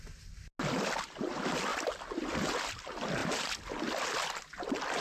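Footsteps walking through wet marsh ground and shallow water, a splashing crunch with each stride. They start after a brief gap just under a second in and come about every half second to second.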